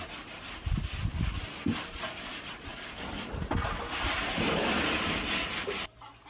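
Coarse salt being scrubbed by hand around the inside of a copper cazo with lemon: a gritty rubbing and scraping against the copper, with a few dull knocks of the pot. This is how the copper is scoured clean and bright before cooking. The scrubbing cuts off abruptly near the end.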